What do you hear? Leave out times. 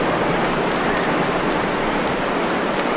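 Steady rush of sea wind and surf, an even noise with nothing standing out.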